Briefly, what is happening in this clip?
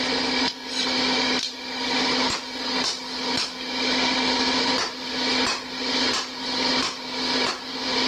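Hand hammer striking a red-hot 52100 bearing-steel parang blade on a steel anvil.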